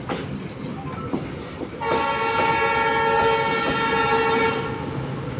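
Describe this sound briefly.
Container freight wagons rolling past with a rhythmic clatter of wheels over the rail joints.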